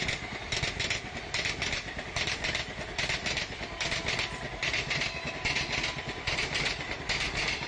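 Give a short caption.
Passenger train passing close by on the adjacent track, its wheels clattering over the rail joints in a fast, even rhythm over a steady rumble.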